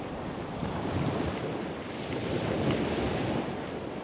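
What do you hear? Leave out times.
Wind blowing across the microphone: a rushing noise, heaviest in the low end, that swells and eases.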